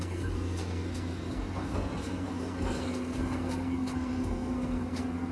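Komatsu PC200 crawler excavator travelling on its steel tracks, its diesel engine running steadily. Scattered sharp clicks and clanks come from the track links over the engine.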